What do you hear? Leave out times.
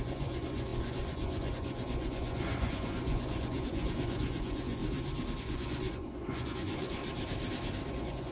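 8B graphite pencil shading on paper, a faint steady rubbing of the soft lead across the sheet.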